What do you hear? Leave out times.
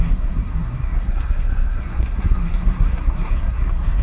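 Kamaz 6x6 truck's diesel engine running steadily under way on a rough dirt track, heard from inside the cab.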